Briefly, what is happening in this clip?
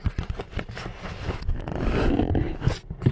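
Handheld camera being handled and turned.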